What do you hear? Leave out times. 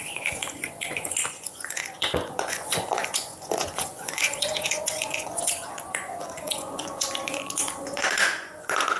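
Square pieces of slate being bitten and chewed.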